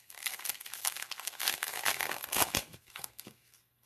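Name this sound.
foil wrapper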